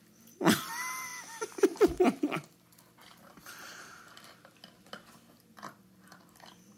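Two goldendoodles play-fighting. About half a second in comes a loud two-second scuffle of snarling with a short high yelp-like cry. After it, faint mouthing clicks and snaps.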